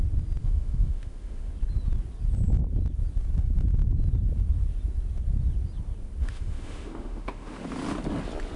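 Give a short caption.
Wind buffeting the camera's microphone: a loud, low rumble that rises and falls in gusts.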